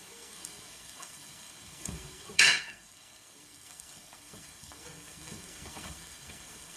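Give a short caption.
Knife and fork carving a freshly roasted duck on a plate: soft cutting and crackling through the crisp skin, with light clicks of cutlery against the plate, over a faint steady hiss.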